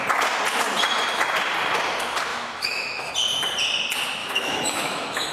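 Table tennis rally: the ball clicks repeatedly off bats and table. In the second half there are short, high squeaks, from players' shoes on the sports-hall floor.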